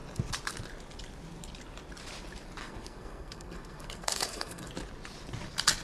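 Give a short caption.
Crisp fried panipuri (fuchka) shells crunching as they are cracked open and bitten.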